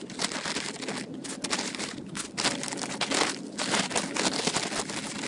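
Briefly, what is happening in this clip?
Paper sack of sand crinkling and rustling as it is handled and tipped, with sand pouring out into a fabric sandbag.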